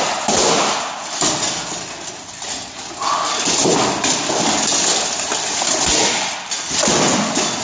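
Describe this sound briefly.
Armoured sword sparring: steel swords striking armour and armour plates clanking, in an irregular string of sharp strikes and heavier thuds as the fighters trade blows and close to grapple.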